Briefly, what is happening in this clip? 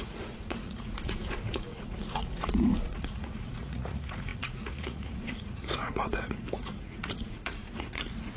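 Close-miked chewing and biting of food, with wet mouth clicks and some crunching, and scattered taps of a fork.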